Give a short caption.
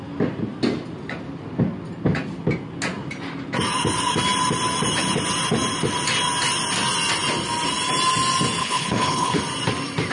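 Construction-site hammering.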